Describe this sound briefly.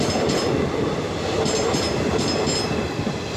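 Blue Indian Railways passenger coaches rolling past at close range, their wheels beating a rhythmic clickety-clack over the rail joints.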